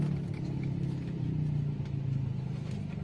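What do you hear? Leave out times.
Car engine and road noise heard from inside the cabin while driving in city traffic, swelling and easing with speed, with occasional light clicks and rattles.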